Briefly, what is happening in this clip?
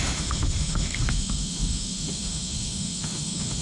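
Steady high drone of insects.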